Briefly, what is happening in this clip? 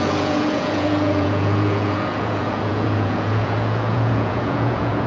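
A steady low mechanical hum under an even wash of noise, like a running engine or machine.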